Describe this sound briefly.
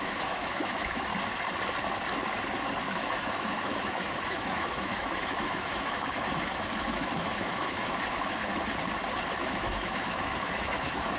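Ornamental fountain splashing steadily: several vertical water jets fall back into a concrete basin, and water spills over its rim onto rocks.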